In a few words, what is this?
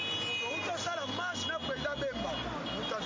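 speech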